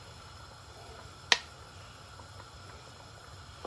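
Low steady hiss from a pan of mussels and cream on the heat, with one sharp click about one and a half seconds in and a smaller tick near the end.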